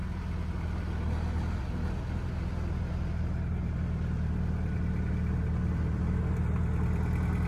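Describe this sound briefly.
Komatsu D20P bulldozer's diesel engine running steadily.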